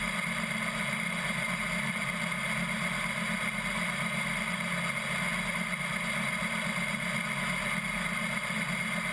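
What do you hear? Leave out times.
Harley-Davidson V-twin motorcycle engine idling steadily.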